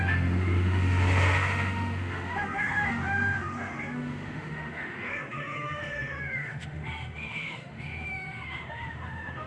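Roosters crowing and chickens clucking, several calls overlapping, over a low steady hum.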